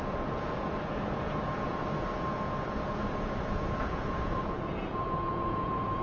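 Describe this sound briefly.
Rolls-Royce Trent 1000 jet engines of a Boeing 787-9 airliner running at low power as it rolls out after landing.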